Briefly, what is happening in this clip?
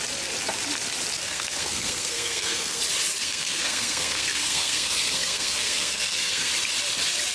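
Rohu fish steaks sizzling steadily as they fry in hot oil in a wok.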